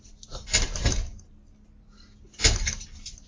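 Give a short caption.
A cat moving right against the camera: irregular scratchy rustles and sharp clicks of fur and body brushing the camera, over a steady low hum.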